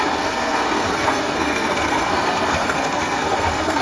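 Tube-well water gushing out of a pipe into a concrete tank, a steady rush.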